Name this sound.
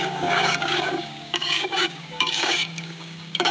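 stirring spatula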